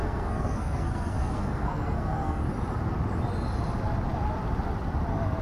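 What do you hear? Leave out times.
Steady road traffic noise from a busy highway, a continuous low rumble of passing vehicles.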